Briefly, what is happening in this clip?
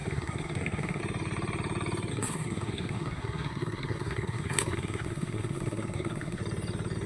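A steady low mechanical drone, like a small engine running without a break, with a few faint sharp clicks over it.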